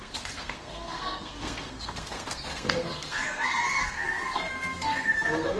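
One long call of about two seconds, beginning a little past halfway through, held level and then falling away at the end, in the manner of a farmyard bird's crow.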